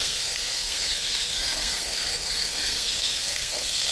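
PME pearl luster aerosol spray can hissing steadily in one long continuous spray, starting abruptly.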